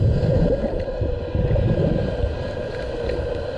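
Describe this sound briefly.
Underwater hull cleaning.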